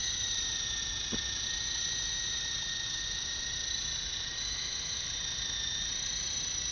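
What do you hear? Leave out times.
Small radio-controlled helicopter's motor and rotor running at speed as it lifts off and flies: a steady high-pitched whine of several tones that waver slightly in pitch.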